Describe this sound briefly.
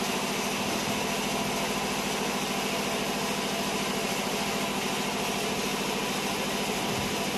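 An engine idling steadily, heard across several spliced shots.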